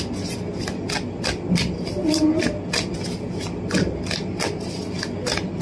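A tarot deck being shuffled by hand: an irregular run of sharp card snaps and clicks, about three or four a second.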